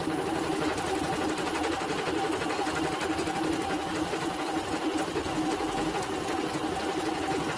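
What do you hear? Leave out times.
CNY portable computerized embroidery machine stitching out a design, its needle mechanism running at a steady rapid pace.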